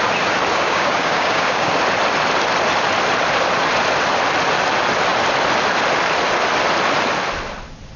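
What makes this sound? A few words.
stream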